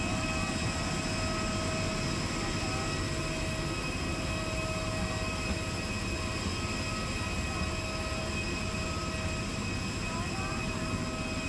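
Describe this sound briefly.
A jet airliner's turbine running steadily, a high whine over a low rumble that does not change.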